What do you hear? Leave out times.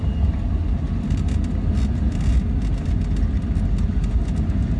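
Steady low rumble of an Airbus A320's engines and airflow heard from inside the cabin on final approach.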